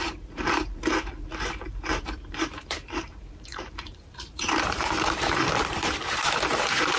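Close-up crunching and chewing of Lay's Limón potato chips: separate crunches at first, then a louder, dense stretch of crunching from about four seconds in as a fresh chip is bitten.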